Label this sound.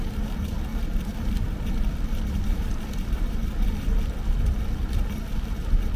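bicycle ride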